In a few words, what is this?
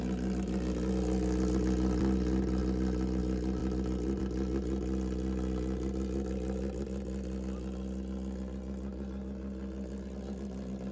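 motorcycle engine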